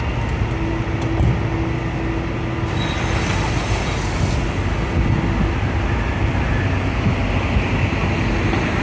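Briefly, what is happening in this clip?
Steady motor and traffic noise of a city street at a construction site.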